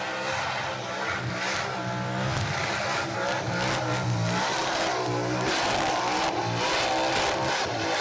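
Supercharged engine of a ute revving hard through a burnout, the revs rising and falling again and again while the rear tyres spin in clouds of smoke.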